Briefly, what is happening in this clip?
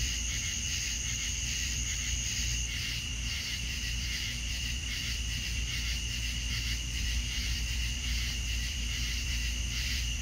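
Night insects trilling steadily at two pitches.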